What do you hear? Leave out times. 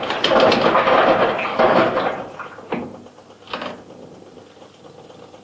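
Washing machine with water rushing in and the wash sloshing in the drum.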